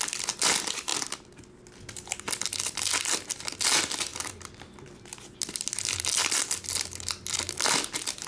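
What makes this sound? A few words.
card pack wrapper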